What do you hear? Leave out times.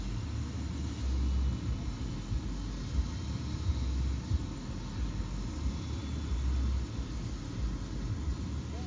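Light turbine helicopter running on the ground with its rotor turning: a steady engine roar with a thin high turbine whine that climbs slowly in pitch, and uneven low thuds underneath.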